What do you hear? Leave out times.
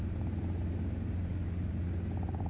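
Robinson R22 helicopter in cruise flight: its piston engine and rotor make a loud, steady, deep drone.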